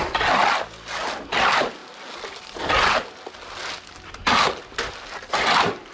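Shovel scraping through and turning a heap of wet concrete mix with gravel on the ground: six rasping strokes, roughly one a second.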